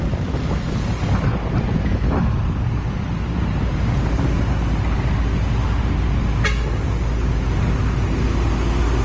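Heavy truck's diesel engine running close by with road traffic noise, a deep steady rumble that swells a little midway; a brief sharp click about six and a half seconds in.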